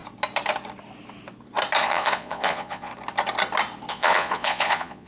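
Small hard plastic pieces of a crayon carver kit clicking and clattering as they are handled, in irregular runs of quick clicks. There is a pause in the clicking near the middle.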